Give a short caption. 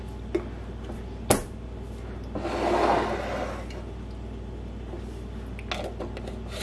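Homemade gingerbread coffee creamer poured from a stainless steel saucepan through a plastic funnel into a glass mason jar.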